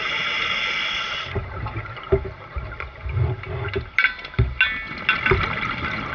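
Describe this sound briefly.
Underwater sound heard from a Seacraft diver propulsion scooter.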